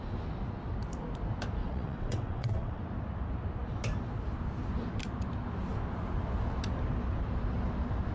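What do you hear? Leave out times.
Irregular sharp clicks and knocks of weather-strip retaining clips being pried out of a 1977–79 Chevrolet Caprice rear door.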